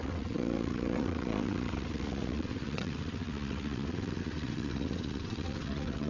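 Kawasaki KFX 700 ATV's V-twin engine running at low speed, with other quads and a dirt bike running close by. A single sharp click about three seconds in.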